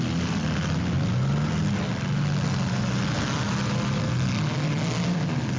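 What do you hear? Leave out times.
Engines of several front-wheel-drive compact demolition derby cars revving hard together, their pitches rising and falling as they accelerate on dirt.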